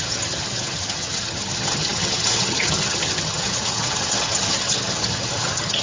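Potato patties shallow-frying in hot oil over a medium flame: a steady sizzle with scattered small pops and crackles.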